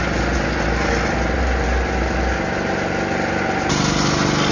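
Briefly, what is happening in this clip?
Motorised sugarcane juicer running, its belt-driven steel rollers humming steadily as peeled sugarcane stalks are fed through and crushed.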